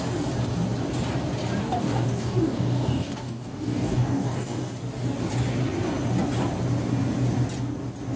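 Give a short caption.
Latex glove coating machine running, its conveyor carrying hand-shaped formers: a steady low motor hum under constant mechanical noise, with scattered clicks.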